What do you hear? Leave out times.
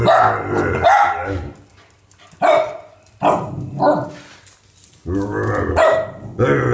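Small dog barking repeatedly in short, sharp barks, among low growls, at a plush toy dog it treats as an intruder in its house.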